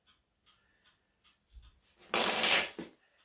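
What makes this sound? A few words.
clock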